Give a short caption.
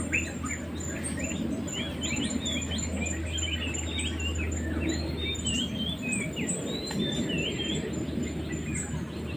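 Many small birds chirping, a dense run of short chirps, with an insect's steady high pulsing trill underneath.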